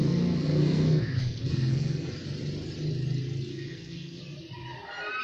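Low rumble of city road traffic, strongest in the first half and fading toward the end, with a few short high-pitched notes near the end.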